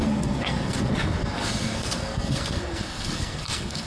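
Plastic pallet wrap crinkling and rustling as it is handled, with a few sharp crackles, over a low steady rumble.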